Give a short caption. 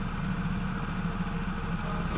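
Go-kart engine running at speed, heard from on board the kart, with the noise of other karts around it.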